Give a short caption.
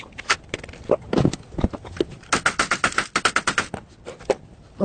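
Hand-tool work on a sheet-steel fluorescent light fixture: irregular clicks, snips, scrapes and metallic clinks as wires are cut and fittings pulled off.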